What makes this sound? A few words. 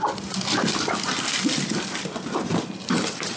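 chicken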